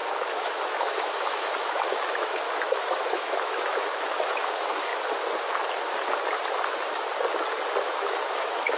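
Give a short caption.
Rain falling on calm water: a faint, steady hiss speckled with the small ticks of individual drops.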